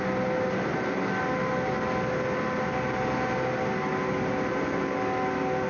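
Red chilli pulverizer grinding machine running: a loud, steady mechanical drone with a few held whining tones over the grinding noise.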